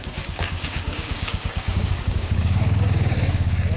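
A small engine running with a steady, rapid low pulse, growing clearly louder about halfway through as it comes closer or is revved.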